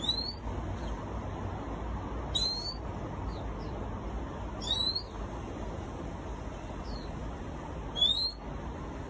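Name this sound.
magpie-robin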